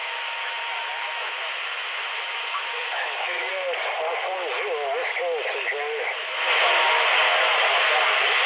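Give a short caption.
CB radio receiving weak long-distance voice traffic on 27.365 MHz (channel 36): several faint, garbled voices under steady hiss and static, with a thin steady whistle at times.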